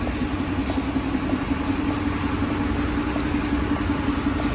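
Steady low drone of an idling bus engine, with faint footsteps about every half second.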